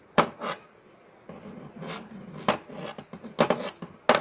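Stretchy red plastic tape being pulled and wound tight around a hammer handle, giving a string of sharp crackles and rustles with short gaps between them.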